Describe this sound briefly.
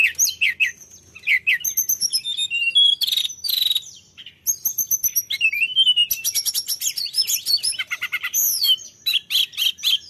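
Male hill blue flycatcher singing: a long, varied run of high whistled phrases and rapid trills, broken by brief pauses between phrases.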